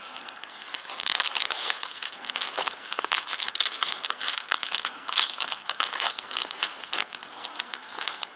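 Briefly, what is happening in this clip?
Plastic fishing-tackle package crinkling as it is opened and handled, with irregular crackles throughout.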